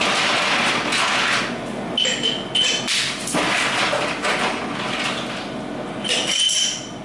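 Ice cubes rattling and clattering into a glass mason jar, with a few sharp ringing clinks of ice striking the glass.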